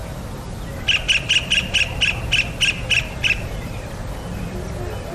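Kingfisher calling: a quick run of about a dozen short, sharp notes, four or five a second, starting about a second in and lasting a little over two seconds.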